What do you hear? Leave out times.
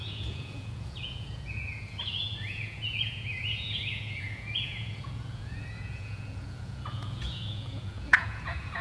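Wild turkey gobbler gobbling.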